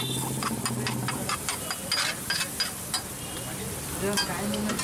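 A steel ladle clacks and scrapes on a large flat metal griddle as samosa chaat is mashed, about three or four sharp knocks a second for the first three seconds.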